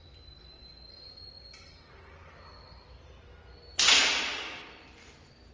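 Pocket slingshot fired once: a single sharp, loud crack about three and a half seconds in that dies away over about a second.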